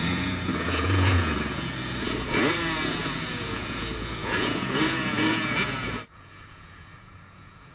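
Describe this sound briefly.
Several dirt bike engines idling and revving together on a race start line, a tangle of overlapping rising and falling engine notes.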